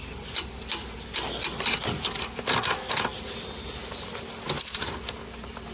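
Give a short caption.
Irregular metallic clicks and clinks of hand tools and bolts as the bolts of a stainless steel tapping saddle on a PVC water main are fitted and tightened, over a steady low hum.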